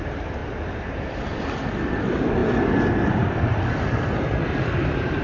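Steady low rumbling noise of wind and surf, swelling a little midway, with the faint steady whine of a twin-jet airliner's engines on final approach.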